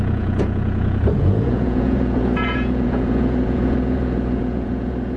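Bobcat E35 mini excavator's diesel engine running steadily while the bucket is lowered. The engine note shifts about a second in, with a brief higher squeal about two and a half seconds in, and the sound fades out near the end.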